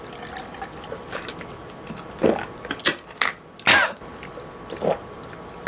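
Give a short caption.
Close-miked eating sounds: biting and chewing sausage, with scattered short clicks of a fork and dishes on the table.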